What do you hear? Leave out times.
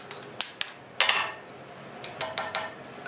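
Hammer blows on hot wrought iron at the anvil, doming a mushroom cap in one of the anvil's holes: quick runs of sharp, ringing strikes.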